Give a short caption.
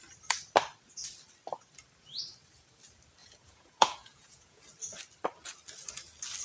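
Scattered light clicks and knocks of wooden sticks being handled and shifted as a rough stick table is lashed together with string.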